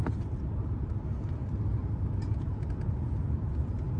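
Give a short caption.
Steady low cabin noise inside an Airbus A350-900 on approach: engine and airflow noise from its Rolls-Royce Trent XWB engines, heard from a window seat.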